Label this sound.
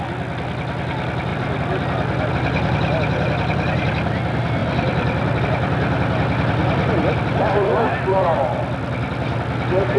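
tractor engine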